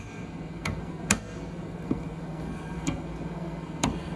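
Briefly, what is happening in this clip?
Hammer tapping a steel pipe nipple extractor (easy-out) into a broken plastic drain plug in an RV water heater's drain fitting, to make it bite. A few scattered taps.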